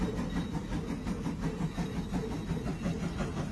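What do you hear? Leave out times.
Coal-fired steam traction engine running under load while pulling plows, its sound dense with a fast, even pulsing beat.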